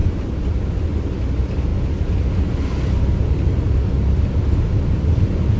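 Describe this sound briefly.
Intercity coach bus on the move: a steady low rumble of engine and road noise with wind buffeting, and a few faint ticks.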